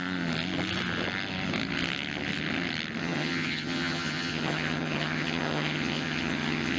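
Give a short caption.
Several MX2 motocross bikes racing on a dirt track, their engines revving up and down and overlapping without a break.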